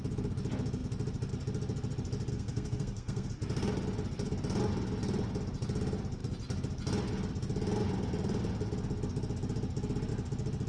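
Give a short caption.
A 250cc V-twin motorcycle engine mounted in a lawn tractor, running steadily at idle through its new exhaust stack.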